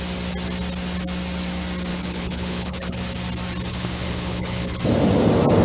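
Steady tape hiss and mains hum of a VHS transfer, with a few faint clicks. About four and a half seconds in, a dense low drone starts and swells louder.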